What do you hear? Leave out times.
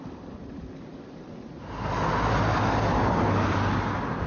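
A car passing close by.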